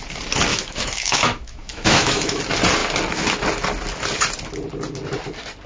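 Plastic packaging crinkling and rustling as diamond painting kits in clear plastic bags are handled, with a short lull a little before two seconds in.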